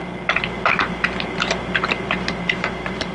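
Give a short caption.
A deck of cards being shuffled by hand.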